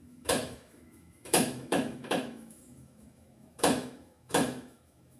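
Screwdriver and screws clicking against a GFCI receptacle as it is fastened into the wall box: seven sharp clicks at uneven spacing, each trailing off briefly.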